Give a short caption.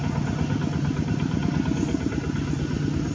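An engine running steadily with a fast, even pulse, slowly getting louder.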